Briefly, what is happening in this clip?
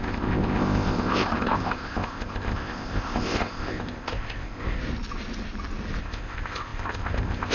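Enduro mountain bike descending a rough trail: wind buffets the mounted action camera's microphone, with tyre roar and the rattle of the bike, and a few sharp knocks from impacts with rocks and roots.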